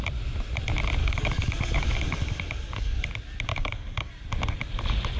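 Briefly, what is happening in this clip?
Zamperla Mega Disk'O ride in motion as the spinning disc swings back and forth along its half-pipe track: wind buffeting the on-board microphone with a low rumble, overlaid with rapid clicking and clattering from the ride.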